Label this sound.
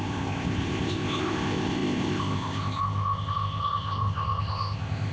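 bird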